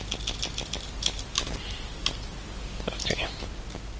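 Computer keyboard typing: quick key clicks, a rapid run of presses in the first second, scattered single presses, then a short flurry a little after three seconds.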